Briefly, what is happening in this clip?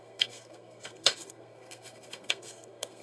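Kitchen knife chopping bell peppers on a bamboo cutting board.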